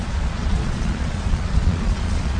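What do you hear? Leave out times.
Steady heavy rain falling, with thunder rumbling low underneath several times.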